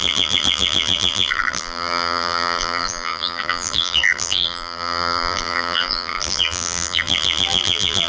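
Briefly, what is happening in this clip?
A flock of budgerigars chirping and chattering.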